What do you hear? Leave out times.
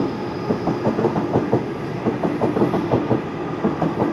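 A Waratah double-deck electric train passing close by, its wheels clattering over rail joints in a rapid, uneven rhythm, with a faint high whine that slowly falls in pitch.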